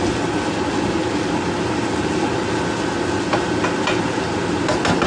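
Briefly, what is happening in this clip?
Shredded roast chicken and onions sizzling in a frying pan while a wooden spatula stirs, with a few scattered clicks of the spatula on the pan.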